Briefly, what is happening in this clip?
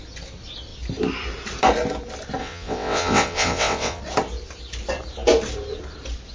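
Scattered light clicks, snips and rustles from hands and small cutters working in the foliage of a creeping-juniper bonsai.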